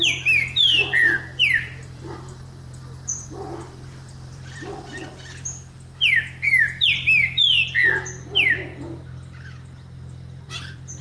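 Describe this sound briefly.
Green-winged saltator (trinca-ferro) singing.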